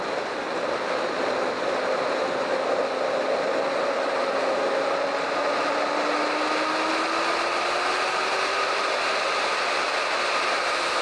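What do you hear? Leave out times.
Sport motorcycle engine at track pace, its pitch climbing and falling as the bike accelerates, shifts and rolls off the throttle for corners, with a few brief dips. Under it is a steady rush of wind and road noise.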